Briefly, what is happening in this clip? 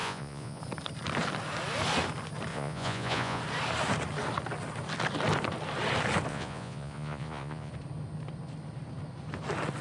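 Old RV slide-topper awning fabric being pulled out of its rail, rustling and scraping in a series of irregular pulls, with wind buffeting the microphone.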